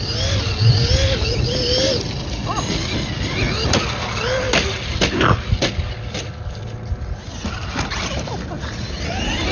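Traxxas Maxx electric RC monster truck driving over grass, its motor whining and rising and falling in pitch with the throttle. A few sharp knocks come around the middle.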